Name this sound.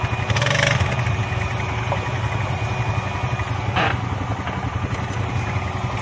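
ATV engine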